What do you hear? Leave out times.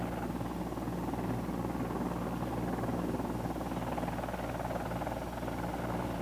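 Sikorsky CH-54A flying crane helicopter hovering, its rotors and twin gas turbine engines running steadily.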